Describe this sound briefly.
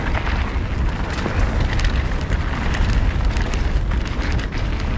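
Mountain bike riding fast down a dirt trail: a steady rush of wind buffeting the helmet-camera microphone and tyre noise on dirt and loose stones, with frequent short clatters from the bike over bumps.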